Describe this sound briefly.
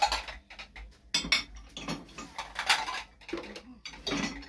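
Ceramic plates and bowls clattering and clinking as they are handled, stacked and slotted into a dishwasher rack: a quick, irregular run of sharp knocks.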